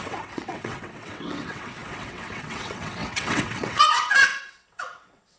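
Plastic ball-pit balls rustling and clattering as a toddler and a pug move among them. About four seconds in comes a loud, shrill, honking squeal, twice in quick succession, with a shorter call just after.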